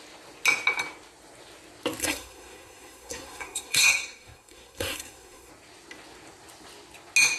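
Kitchen dishes and utensils clinking and knocking: a series of separate sharp clinks, some with a short ring, as chopped onion is put away into a dish.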